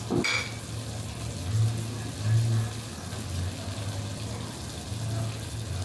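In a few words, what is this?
frying food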